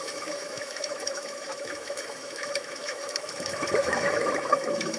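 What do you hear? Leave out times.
Underwater scuba ambience of a diver breathing through a regulator.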